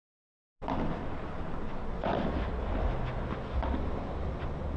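Sharp pops of a padel ball struck by rackets and rebounding off the court walls, irregular hits roughly a second apart over a low background hum, beginning after about a second of silence.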